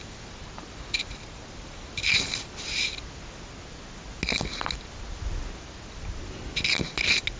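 Paper handling: about five short scratchy rustles with sharp clicks, a hand moving on the pages of an open book.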